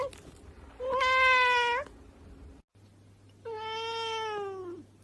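Cat meowing three times: a short meow, a longer one, then a long meow that falls in pitch as it ends.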